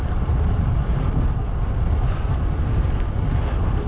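Wind buffeting the microphone while riding a road bike, a loud, steady rushing rumble mixed with road noise.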